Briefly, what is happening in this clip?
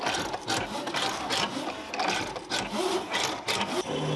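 Motors and mechanisms of automatic gimbap-rolling and sushi-making machines running: whirring, with many clicks and knocks.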